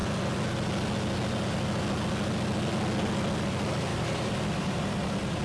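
De Havilland Beaver's Pratt & Whitney R-985 nine-cylinder radial engine and propeller running steadily, heard from inside the cabin as the plane descends on approach to land.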